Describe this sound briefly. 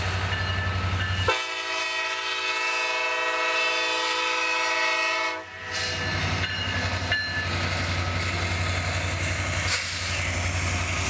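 Diesel freight locomotive's air horn sounding for a grade crossing.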